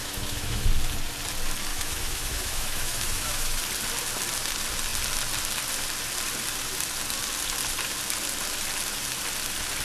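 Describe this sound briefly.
Oysters and vegetables sizzling steadily in a frying pan over a gas burner.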